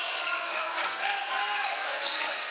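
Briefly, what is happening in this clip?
Basketball game on a hardwood gym floor: the ball bouncing, sneakers squeaking in short high chirps, and players and spectators calling out, all echoing in the large hall.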